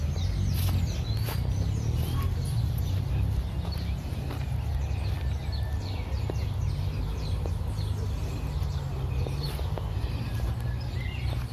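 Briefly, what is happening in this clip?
Small birds chirping and calling, many short quick notes throughout, over a steady low rumble.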